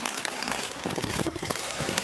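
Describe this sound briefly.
Steady hiss of heavy rain and wind in the open.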